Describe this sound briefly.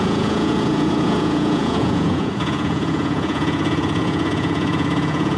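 A motor running steadily while the mini toy tractor tows a stuck toy auto-rickshaw on a string.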